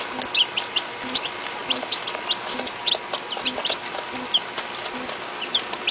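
A brood of young chicks peeping: short, high chirps scattered irregularly, a few each second.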